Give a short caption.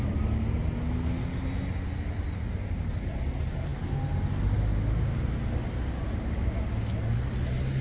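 Road traffic passing on the highway.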